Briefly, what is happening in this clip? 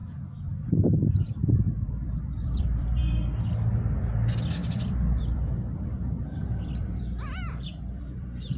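Small birds chirping on and off.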